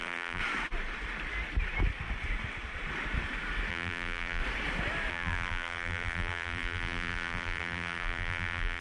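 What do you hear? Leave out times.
Small waves washing and splashing against a rock ledge at the shoreline, a steady wash of water with a few short low bumps.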